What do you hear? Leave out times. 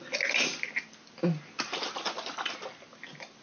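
Clinks and knocks of a glass drink bottle being picked up, handled and set back down on the table.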